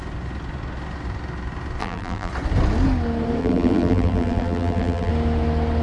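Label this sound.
track loader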